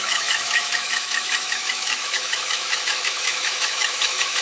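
KitchenAid Artisan stand mixer running at high speed, its wire whisk beating eggs in the steel bowl: a steady motor hum and whir with a fast, regular ticking, about five ticks a second.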